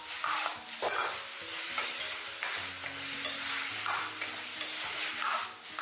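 Shredded chicken with peppers stir-fried in a wok over high heat: a steady sizzle, broken by repeated scrapes and tosses of the food about every half second to a second.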